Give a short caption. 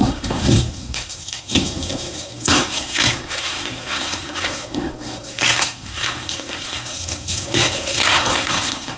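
Blocks of plain and dyed gym chalk crushed and crumbled by bare hands.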